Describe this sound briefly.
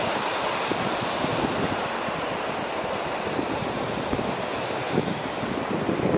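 Muddy floodwater rushing down a swollen ravine and through a road culvert, a steady rush of water, with gusts of wind on the microphone.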